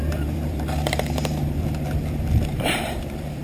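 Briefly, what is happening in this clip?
Steady low machine hum, with a few short clicks and scrapes scattered through it.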